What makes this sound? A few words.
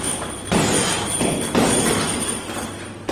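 punching bag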